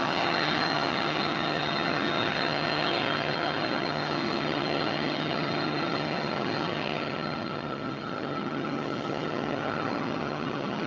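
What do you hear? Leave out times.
Airbus A310's turbofan engines running at low taxi thrust: a steady jet rush with high whining tones held at an even pitch.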